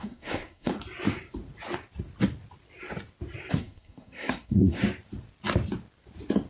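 Bare feet stepping on and squashing sliced white bread: faint, irregular soft crunches and crackles of crust and crumb, about two a second, the loudest about four and a half seconds in.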